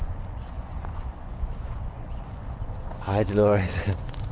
London, UK - Frosty morning dog walk
Taking the dog for a walk on a glorious crisp frosty marsh morning. The dog thinks the windjammer is a wild animal!
Greater London, England, United Kingdom, January 2022